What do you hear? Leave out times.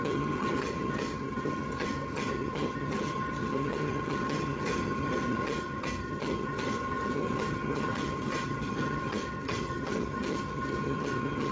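Passing CNR passenger coaches rolling by, their wheels clicking over rail joints in quick repeated pairs over a steady rumble. A steady high tone sounds underneath.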